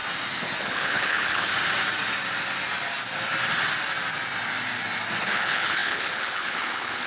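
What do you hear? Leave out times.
Wooden knife handle being sanded by hand with sandpaper, a steady scratchy rubbing.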